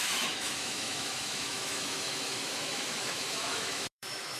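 Steady hiss of shop background noise, with a short clatter right at the start and a few light metallic clicks of hand tools near the end, during removal of a truck's front steering damper.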